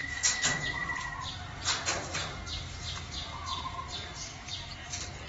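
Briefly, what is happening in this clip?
Caged common hill myna moving about its wire cage: a scatter of sharp clicks and flaps.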